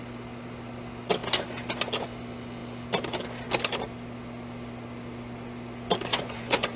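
Old-film style noise: a steady low hum under a faint hiss, broken by clusters of sharp crackling clicks about every two seconds.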